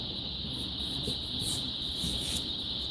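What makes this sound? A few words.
handling noise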